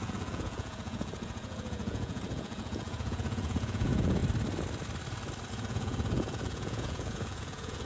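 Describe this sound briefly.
Farm vehicle's engine idling.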